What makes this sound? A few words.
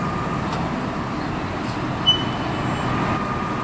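rail vehicle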